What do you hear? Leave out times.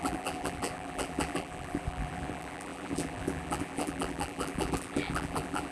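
Tailor's shears snipping through fabric on a table, an irregular run of short crisp cuts and blade clicks.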